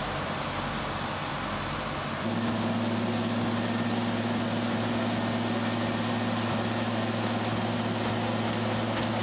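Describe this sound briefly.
Diesel engine of a Hammel mobile shredder running steadily.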